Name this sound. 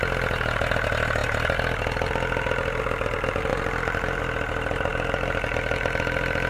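outboard motor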